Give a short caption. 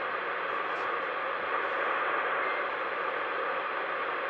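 CB radio receiver hissing with steady static between transmissions, the hiss muffled and thin like audio through a small radio speaker.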